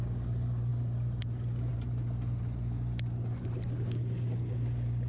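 Fishing boat's engine running with a steady low hum, with a few light clicks.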